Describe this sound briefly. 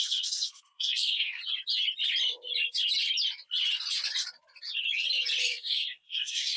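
A flock of budgerigars chattering and chirping together, a dense, continuous high twittering with a few brief lulls.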